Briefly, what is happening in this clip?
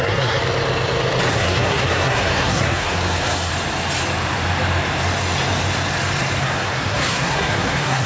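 Diesel-electric freight locomotives running with a steady low engine hum as they pass.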